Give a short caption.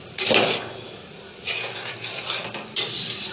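A metal ladle stirring a pan of brinjal curry thinned with tamarind water, clinking and scraping against the pan in irregular knocks.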